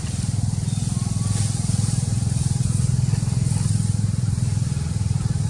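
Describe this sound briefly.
An engine running steadily with a low, even hum.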